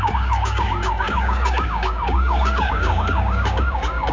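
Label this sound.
siren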